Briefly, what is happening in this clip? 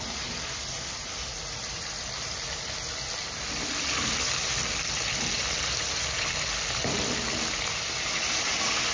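Flour-coated chicken pieces sizzling as they deep-fry in hot oil in a kadai.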